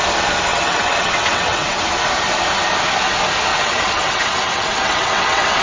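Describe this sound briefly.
Band sawmill cutting through a large mango wood log: a steady whining machine hum with a strong high hiss.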